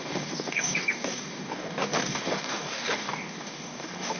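Irregular rustling and knocking of someone clambering down over branches at the water's edge, with light water sounds. A few short bird chirps come about a second in.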